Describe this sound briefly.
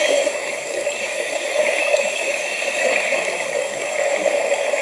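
Underwater ambience heard through a dive camera housing: a steady muffled hum, broken by a scuba diver's regulator breathing.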